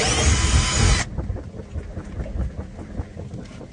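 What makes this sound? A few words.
cordless drill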